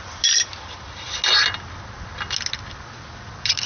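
Hand tools clinking against the steel ball joint shaft and nut as a wrench and hex key take the locking nut off: sharp metallic clinks about once a second, with a quick run of clinks near the end as a tool is set down among other tools.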